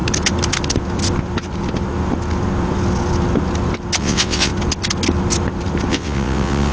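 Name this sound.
tape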